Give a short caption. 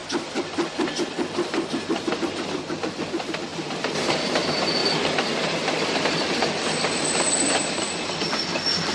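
Gauge 1 tinplate toy train rolling on metal track.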